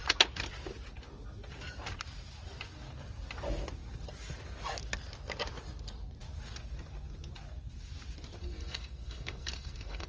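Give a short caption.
Irregular clicks and knocks of hard plastic console trim and wiring connectors being handled and worked with a screwdriver, over a steady low hum.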